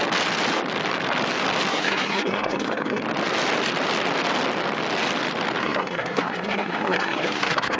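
Wind rushing loudly and steadily across the microphone.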